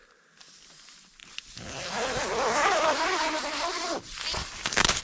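Tent fabric being handled and pushed aside, ending in a few short crackling rustles. Before that, a wavering pitched sound lasts about two seconds and is the loudest thing heard.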